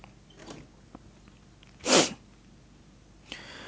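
A single short, sharp burst of breath noise from a person about two seconds in, between stretches of near silence, with a faint breath just before speaking resumes near the end.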